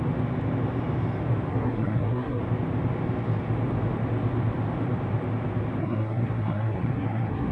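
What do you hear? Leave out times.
Steady engine and tyre noise heard from inside the cabin of a car driving at a constant speed on a city road.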